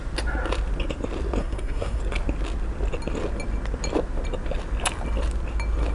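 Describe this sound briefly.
A person biting and chewing crunchy raw vegetables, a string of irregular crisp crunches with a few sharper, louder bites now and then.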